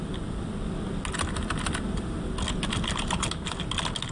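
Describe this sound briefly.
Typing on a computer keyboard: irregular runs of keystrokes with short pauses between them, over a low steady hum.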